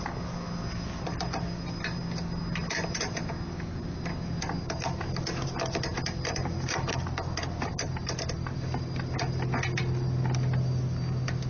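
Irregular metal clicks and clinks of wrench work undoing bolts on a single-cylinder engine, over a steady low hum.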